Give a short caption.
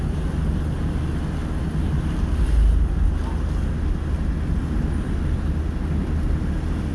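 Motorcycle engine running steadily at cruising speed, with wind rushing past the microphone.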